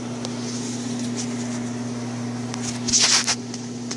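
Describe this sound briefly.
A steady low mechanical hum.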